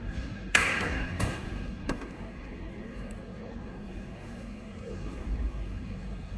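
Steady low hum from laboratory equipment. About half a second in, a sudden loud rush of noise dies away over about a second, and a sharp knock follows a little later.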